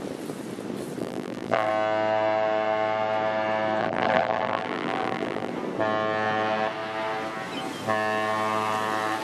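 Ship's horn of the 1943 Great Lakes bulk carrier Mississaugi sounding one long blast of about three seconds, then two short blasts: the long-and-two-short master's salute. Steady wind on the microphone runs underneath.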